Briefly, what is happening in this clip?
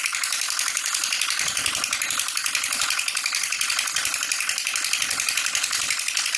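Engine-driven water pump running steadily on the bank with a fast, even clatter while it pumps water out of the fishing pit.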